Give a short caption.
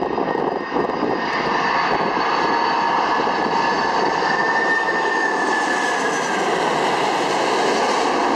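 Boeing 747-400 on landing approach passing low overhead, its four turbofan engines giving a steady jet roar with a high whine.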